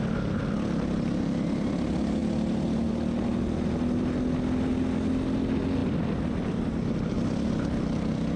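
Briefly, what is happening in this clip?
Racing kart's single-cylinder engine under hard acceleration through a lap.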